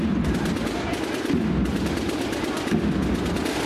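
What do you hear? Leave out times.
Firecrackers going off in quick succession, a dense continuous crackle of bangs.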